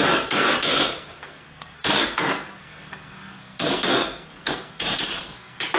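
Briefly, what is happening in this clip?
Hammer blows on a steel punch, driving a worn bearing out of a Cub Cadet mower deck spindle housing held in a vise. About a dozen sharp metallic strikes come in uneven clusters.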